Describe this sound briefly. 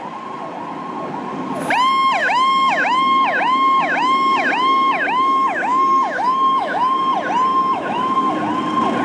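Fire engine siren on a 2019 Pierce Enforcer pumper responding.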